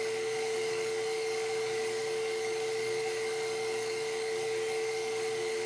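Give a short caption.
Sherline CNC mill machining Delrin with its rotary axis turning: a steady whine of the spindle and stepper motors.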